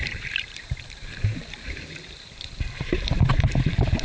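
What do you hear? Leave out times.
Muffled underwater sound picked up through an action camera's waterproof housing.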